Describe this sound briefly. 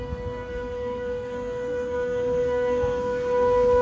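Approaching electric train: a steady, constant-pitch whine that grows gradually louder, over a low rumble with scattered wheel knocks.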